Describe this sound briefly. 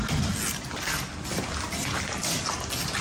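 Scattered light metal clicks and knocks, with rustling, from a socket wrench on a long extension as the brake caliper bolts are worked out.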